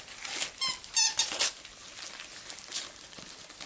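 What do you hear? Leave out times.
A squeaky dog toy squeaking in about a dozen short squeals as two Yorkshire terriers bite at it, with wrapping paper crinkling between the squeaks.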